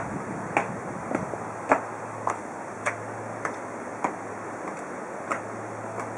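High-heeled shoes clicking on a concrete floor: about eleven evenly spaced footsteps at a walking pace, over a steady background hiss.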